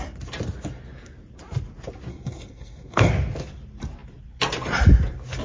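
Plastic washer tub-cover latch tabs being pressed back into place: a sharp snap about two and a half seconds in, then a few knocks and a dull thump near the end as the lid seats.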